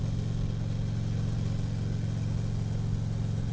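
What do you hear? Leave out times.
Harley-Davidson Ultra Classic Limited V-twin engine running as the motorcycle rides along, with wind and road noise.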